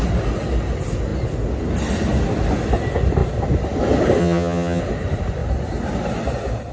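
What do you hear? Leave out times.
NJ Transit bilevel passenger coaches rolling past close by, a steady rumble of wheels on rail with a few sharp knocks from the wheels.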